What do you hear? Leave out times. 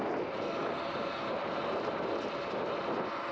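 Sur-Ron X electric dirt bike's motor whining while riding along a road, several steady tones whose pitch drifts slowly with speed, over a constant rush of wind and tyre noise.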